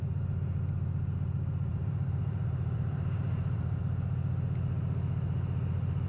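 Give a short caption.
Vehicle engine droning steadily under power with a deep, even tone.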